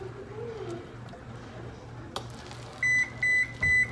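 Electric oven control beeping three times, short high-pitched beeps about half a second apart near the end, typical of the oven signalling that preheating is done. A little before them a metal spoon clicks once against the dish.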